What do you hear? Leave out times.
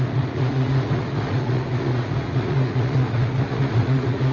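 A motorboat's engine running steadily under way, a constant low drone over the rush of water from the boat's wake.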